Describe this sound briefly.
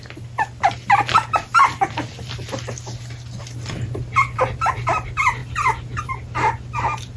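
Australian terrier puppies about three and a half weeks old squeaking and whining in scattered bunches of short, high yips.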